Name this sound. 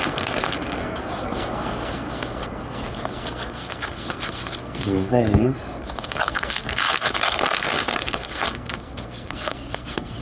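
card pack wrapper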